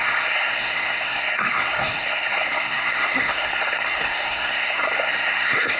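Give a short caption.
Spiky fidget spinner spinning freely on a table, its ball bearing giving a steady whirring rattle. A few separate knocks come through.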